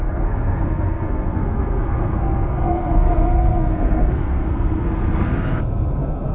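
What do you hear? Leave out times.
1/10-scale MST CFX RC crawler's 27T brushed electric motor and gears whining, the pitch wavering up and down with the throttle, over a steady low rumble.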